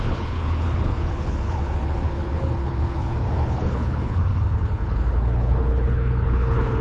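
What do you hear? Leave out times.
Wind buffeting the microphone over the steady low rumble of a car driving along a street.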